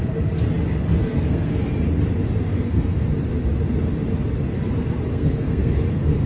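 A passenger train rolling slowly into a station platform, heard from inside a carriage by its window: a steady low rumble of wheels on rail and running gear, with a few faint high squeals.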